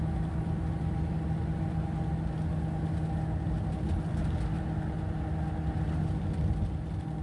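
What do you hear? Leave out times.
Steady engine and road noise heard inside a vehicle cruising at highway speed: a continuous low drone with a constant hum and tyre rumble.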